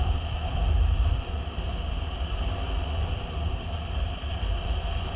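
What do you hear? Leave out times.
Motorcycle riding at a steady road speed, its engine running under a heavy low wind rumble on the microphone.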